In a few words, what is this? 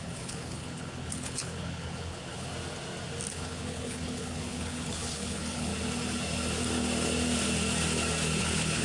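vehicle engine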